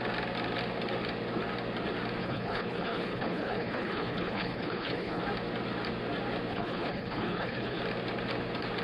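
Kinetic sculpture's mechanism running: a steady hum with a continuous stream of light ticks and clicks from its bent-wire gears meshing.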